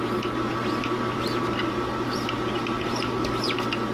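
Thick screen-printing ink squelching and squeaking under a small hand squeegee dragged across the screen mesh, a scatter of short, sticky chirps and ticks over a steady shop hum.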